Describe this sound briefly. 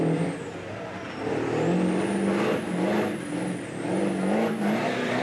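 Ford Super Duty diesel pickup running hard at high revs while pulling a weight-transfer sled, its engine pitch stepping up and down as it loads and recovers. A thin high whistle wavers above the engine.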